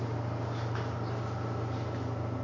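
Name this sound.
train engine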